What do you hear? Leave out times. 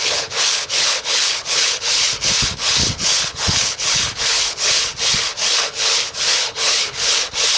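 Hand sanding with coarse P60 glass paper wrapped round a length of 4x2 timber, rubbing down cured fibreglass resin on a car's front wheel arch.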